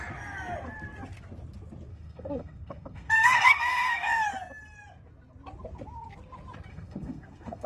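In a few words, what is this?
rooster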